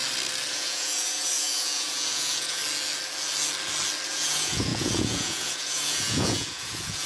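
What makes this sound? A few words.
angle grinder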